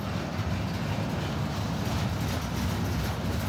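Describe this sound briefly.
EMD SD70ACe diesel-electric locomotive, its 16-cylinder two-stroke diesel running under a passing freight train.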